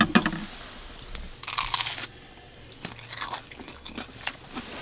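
Biting into and chewing a grilled cheese sandwich dipped in tomato soup. There are a few short bites in the first half second and a longer one about two seconds in.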